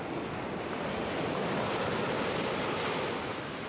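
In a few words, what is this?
ocean waves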